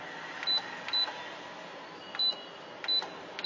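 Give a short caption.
Key beeps from a Canon imageRunner 2002N photocopier's control panel: about six short, high beeps, each with a faint key click, as the arrow keys are pressed to scroll through a menu, over steady background noise.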